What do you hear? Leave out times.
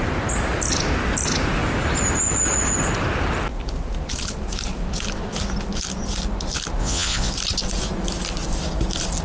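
Short high bird chirps over a steady low rumble.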